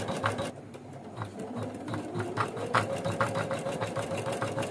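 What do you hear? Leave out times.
Computerised embroidery machine stitching at speed: a rapid, even needle rattle over a steady motor hum.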